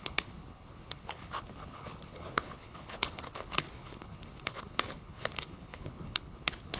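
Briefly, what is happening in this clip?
Wood campfire crackling with many sharp, irregular pops, along with a knife cutting vegetables on a flexible plastic chopping board.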